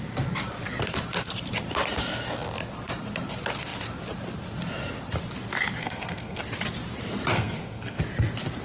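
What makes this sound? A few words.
card pack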